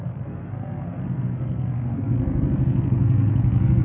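A motor vehicle's engine running with a steady low rumble, growing louder over the second half.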